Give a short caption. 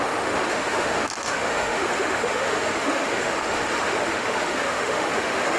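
Shallow stream running steadily, an even rushing of water.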